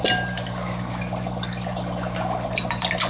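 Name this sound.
turkey baster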